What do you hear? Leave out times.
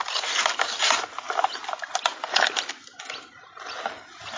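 Plastic toy construction vehicles being handled on wet mud: scraping and rustling.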